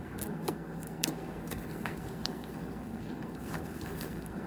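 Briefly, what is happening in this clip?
Homemade borax-free slime being pressed and squeezed by hand: soft sticky crackling with scattered small pops and clicks, thicker in a few stretches, over a faint steady hum.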